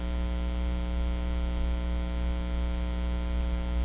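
Steady electrical mains hum and buzz in the recording: a low drone with a ladder of higher overtones, unchanging throughout.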